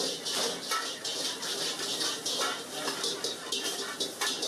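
Metal spatula clinking and scraping against a cooking pan in irregular strokes, two or three a second, as paneer masala is stirred.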